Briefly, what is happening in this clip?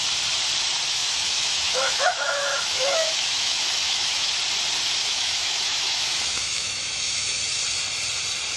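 Chickens clucking and a rooster crowing in the background.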